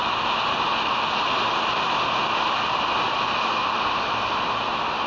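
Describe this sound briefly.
Steady, even hiss from a bald eagle nest camera's outdoor microphone, with a faint low hum underneath and no eagle calls.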